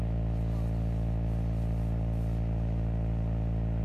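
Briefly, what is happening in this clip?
A loud, steady low drone with even overtones, like a car engine running at a constant speed picked up through the car's body.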